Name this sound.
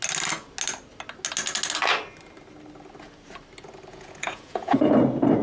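hammer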